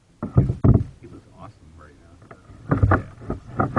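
Hollow knocks and thuds carried through a plastic kayak hull, most likely the paddle striking the hull or gunwale, in uneven bursts that begin about half a second in.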